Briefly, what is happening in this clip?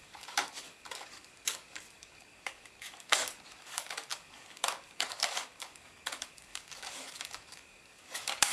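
Rigid clear plastic blister pack being pried open and handled: irregular crackling clicks and snaps.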